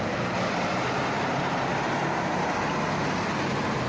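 Road traffic: a heavy truck's engine running low among cars, under a loud, steady, even hiss.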